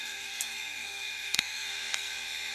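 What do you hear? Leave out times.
Air spray gun spraying catalysed high-build primer.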